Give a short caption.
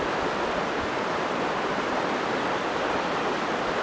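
River water rushing steadily over shallow rapids and rocks, a constant even noise.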